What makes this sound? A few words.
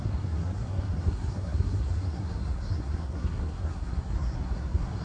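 golf drive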